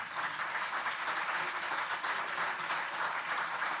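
Audience applause: many hands clapping, starting suddenly and holding steady.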